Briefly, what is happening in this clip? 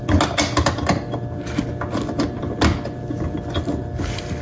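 Irregular small clicks and knocks of a metal mud-flap bracket, washer and screw being handled and fitted against the fender liner.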